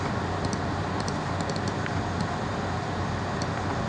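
Steady background hum and hiss with a scattered handful of faint, sharp computer clicks, from mouse or keyboard use.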